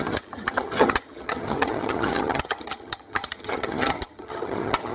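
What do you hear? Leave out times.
Scissors cutting around a plastic two-liter soda bottle: a long, irregular run of short, sharp snips and crackles of the thin plastic.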